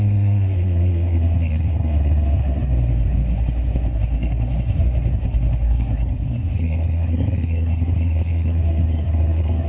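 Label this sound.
car engine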